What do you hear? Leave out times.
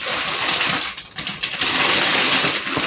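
Plastic courier mailer bag being pulled open and handled by hand, crinkling and rustling.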